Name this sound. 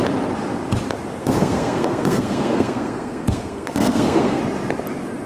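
fireworks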